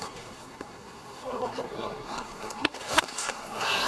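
Baseball bat hitting a pitched ball with sharp knocks about three seconds in, a mishit, off-centre contact that sends the ball along the ground.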